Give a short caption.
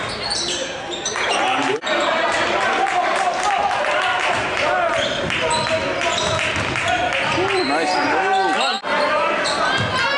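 Live basketball game sound echoing in a gymnasium: a ball dribbling on the hardwood floor under the voices of players and spectators. There are a few brief drop-outs where separate clips are joined.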